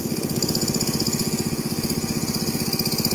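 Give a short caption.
Small portable engine-driven water pump running steadily at an even speed, pumping water up from the river through its hose.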